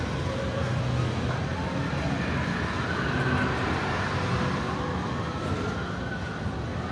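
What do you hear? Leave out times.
Tomorrowland Transit Authority PeopleMover ride vehicle moving along its elevated track.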